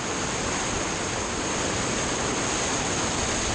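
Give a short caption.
Flood-swollen river rushing, its muddy water churning in a loud, steady rush.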